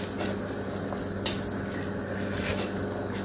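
Pot of chicken stew simmering faintly on a gas stove, a soft even hiss under a steady low hum, with a short louder hiss at the very start and a couple of faint ticks.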